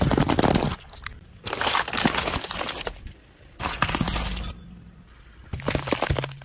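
A car tyre rolling over and crushing brittle objects: four separate bursts of cracking and crunching, each lasting from under a second to about a second and a half, with quieter pauses between them.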